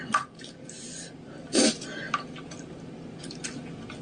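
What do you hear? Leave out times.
Close-up eating sounds: chopsticks and a plastic spoon clicking against a plastic bowl of ramen soup, with slurping and chewing.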